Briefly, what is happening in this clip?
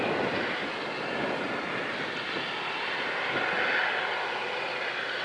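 Union Pacific freight train's diesel locomotives approaching with a steady engine drone that grows louder as they come closer.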